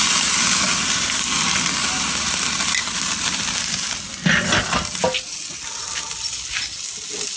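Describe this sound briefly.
Beef roast sizzling over hot charcoal on a Weber kettle grill, a steady hiss with scattered pops and crackles as fat drips onto the coals and flares.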